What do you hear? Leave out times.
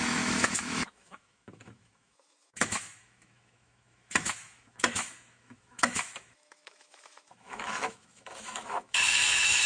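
Power tools working lumber.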